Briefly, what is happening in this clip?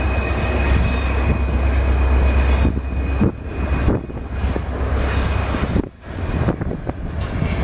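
Wind buffeting the microphone in gusts over the distant running of a freight train's diesel locomotives.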